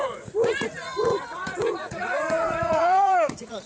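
Several people yelling and whooping together, with short shouts and long, drawn-out rising and falling cries. The loudest is one long held yell about three seconds in, after which the voices die down.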